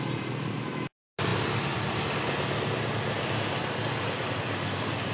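Motor vehicle engine running close by, cut out briefly about a second in, then a rougher, noisier engine sound that stops abruptly near the end.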